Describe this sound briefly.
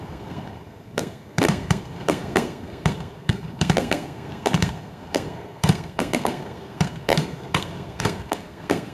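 Fireworks going off in quick succession.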